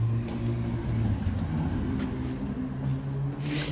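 A low engine hum, wavering in pitch, with a short hiss near the end.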